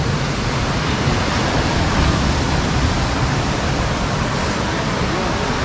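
Steady rush of ocean surf breaking on the shore, with faint voices of people in the background.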